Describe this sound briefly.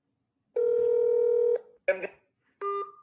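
Telephone ringback tone heard over a phone's speaker.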